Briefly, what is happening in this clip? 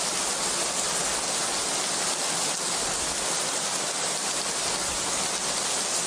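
Steady rain, an even hiss with no breaks.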